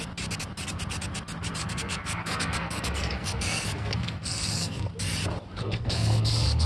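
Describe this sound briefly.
Aerosol spray paint can hissing in a series of short, uneven bursts as paint is sprayed, over a steady low hum.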